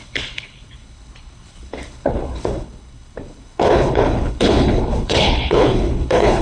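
Sneaker footsteps on a hard gym floor as a person shuffles sideways against a resistance band looped around the legs. The steps are light taps at first, then from about four seconds in become louder, quick stomps, two to three a second, each with a short echo.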